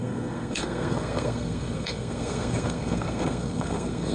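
Two sharp clicks about a second and a half apart, with a few fainter ticks between, as a hand driver works out the breather bolts on a Harley-Davidson engine.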